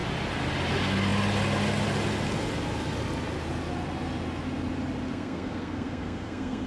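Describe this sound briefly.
Diesel locomotives running at a distance: a steady low rumble whose engine tones hold and shift a little in pitch.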